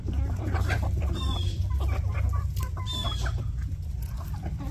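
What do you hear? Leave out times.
A flock of black chickens, hens and roosters, clucking as they forage.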